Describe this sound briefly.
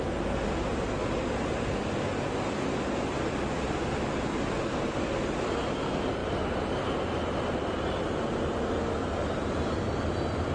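Tugboat's diesel engines running steadily in the enclosed engine room, a loud continuous drone.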